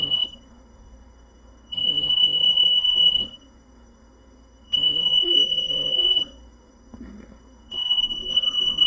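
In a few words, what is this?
alarm panel buzzer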